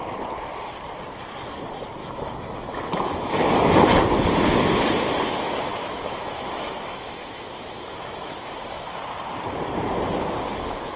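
Ocean surf washing up the beach, with a wave breaking and rushing in about three and a half seconds in, the loudest moment, then easing off. Wind buffets the microphone.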